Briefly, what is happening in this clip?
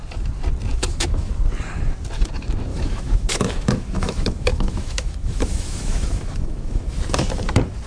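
Plastic rainwater downpipe and elbow being handled and fitted: irregular sharp knocks, clicks and scrapes of plastic against plastic and the tank top, over a steady low rumble.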